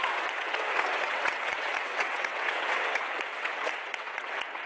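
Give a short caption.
Audience applauding in a school auditorium.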